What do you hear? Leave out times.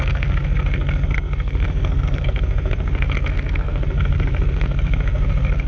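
Helicopter engine and rotor noise heard inside the cabin in forward flight: a loud, constant drone with a steady low hum.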